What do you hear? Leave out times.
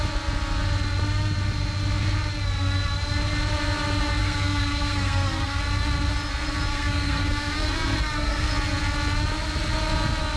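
Ehang Ghost quadcopter's electric motors and propellers whirring steadily as it lifts off and climbs, heard close up from the camera carried on the drone. The pitch wavers a little as the throttle changes.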